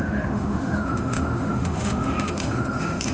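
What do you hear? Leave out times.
A person whistling a tune in short phrases with brief pauses between them, over a steady low hum.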